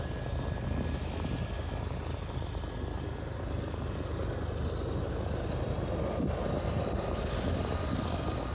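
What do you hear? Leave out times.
Freight train rolling by.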